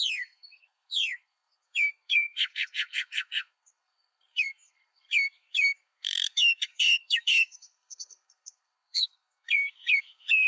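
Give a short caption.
Common myna singing.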